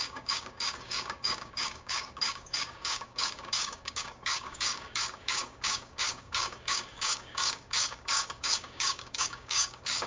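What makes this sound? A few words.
ratchet wrench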